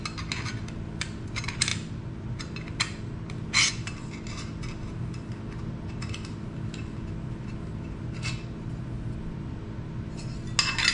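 Light clicks and clinks of the small black case of a QRP Labs QCX Mini radio kit being handled and its pieces turned over in the hands. They come in scattered clusters, the loudest about three seconds in and a quick run near the end, over a steady low hum.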